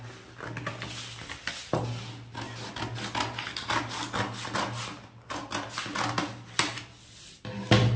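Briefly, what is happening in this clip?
Scissors snipping through folded sheets of pattern paper, a quick run of cuts with rustling paper.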